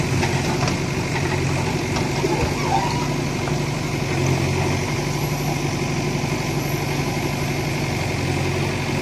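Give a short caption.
A heavy engine running steadily.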